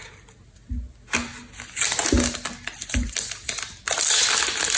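Foil wrapper of a Panini Prizm basketball card pack being torn open and crinkled by hand, starting after a few soft knocks and getting loudest about four seconds in.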